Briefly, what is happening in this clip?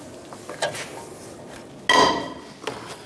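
Caliper bracket bolts being removed with an 18 mm socket.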